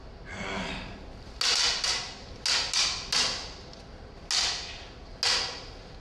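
Lightsaber blades of LED-lit plastic tubes clashing in a sparring duel. From about a second in come about ten sharp knocks, singly and in quick pairs, each ringing briefly in the large hall.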